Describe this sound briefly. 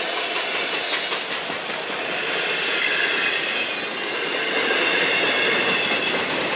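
A long freight train of autorack cars rolling past: a steady rumble and clatter of steel wheels on rail that swells and eases, with a high, wavering wheel squeal coming and going.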